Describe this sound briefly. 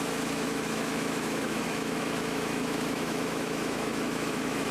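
Woodland Mills HM130MAX bandsaw mill with its 14-horsepower Kohler Command Pro engine running at a steady, even note as the band blade takes a pass through an ash cant.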